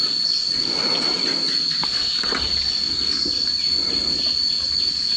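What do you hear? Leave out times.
Insects calling in a steady, unwavering high-pitched drone, with a few faint scattered clicks and knocks over it.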